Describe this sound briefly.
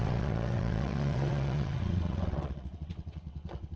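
Honda Rancher 420 ATV's single-cylinder engine running.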